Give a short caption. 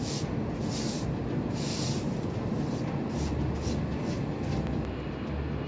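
Stiff plastic-bristled broom sweeping wet floor tiles in repeated brisk swishing strokes, over a steady background hum of city traffic.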